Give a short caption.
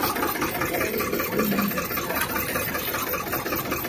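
A diesel engine idling steadily, its level jumping abruptly at a few edit cuts.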